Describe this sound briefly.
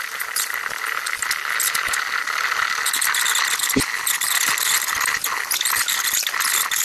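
Small maypole robots running on a concrete floor.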